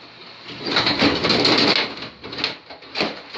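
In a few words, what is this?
dome hockey table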